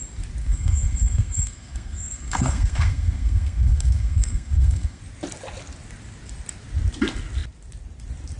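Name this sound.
dripping water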